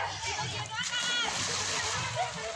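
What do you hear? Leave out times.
Children splashing and swimming in a swimming pool, with children's voices calling and chattering over the splashing throughout.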